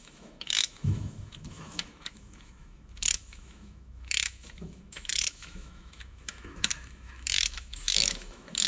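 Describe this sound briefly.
Hand ratchet wrench clicking in short runs with brief pauses as the rocker-arm shaft bolts of a VW 1.9/2.0 TDI pump-injector diesel are tightened a little at a time, evenly, towards 20 Nm.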